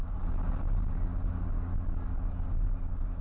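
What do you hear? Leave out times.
Loud road and engine noise inside a moving vehicle's cabin: a heavy low rumble under a steady engine drone.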